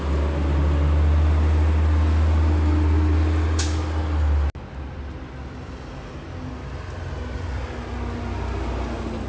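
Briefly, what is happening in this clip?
Diesel engine of a side-loading garbage truck running close by, a heavy low hum over road traffic.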